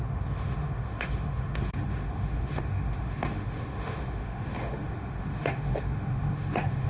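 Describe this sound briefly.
Kitchen knife slicing through watermelon and tapping the plastic cutting board: about five sharp clicks, irregularly spaced, over a steady low hum.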